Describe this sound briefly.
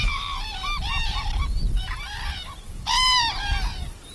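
A flock of cranes calling.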